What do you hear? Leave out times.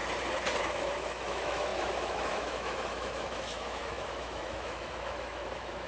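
Plastic crates loaded with glass beer bottles scraping and rattling down a steep paved slope with a man riding on them.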